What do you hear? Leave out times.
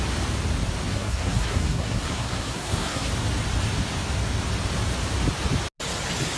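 Hurricane wind and driving rain: a loud, steady rush of noise, with heavy wind rumble on the microphone.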